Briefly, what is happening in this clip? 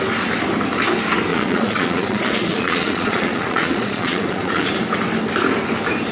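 Milk squirting by hand from a cow's teats into a steel bucket that already holds frothy milk.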